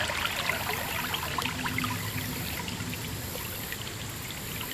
Sounds of turbulent water flowing through a tree branch as wind gusts alternately lift it and blow it back into the river channel.